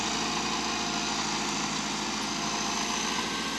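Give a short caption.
Diesel farm tractor engines running, their speed rising and falling several times as they are revved.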